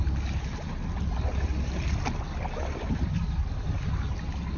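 Wind buffeting the microphone in a steady low rumble, over water splashing at the side of a boat as a fish is grabbed by hand and pulled from the surface.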